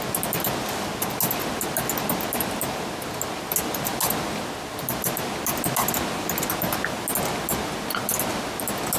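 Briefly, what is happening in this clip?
Typing on a computer keyboard: faint, irregular keystroke clicks, sometimes in quick clusters and sometimes with pauses between them.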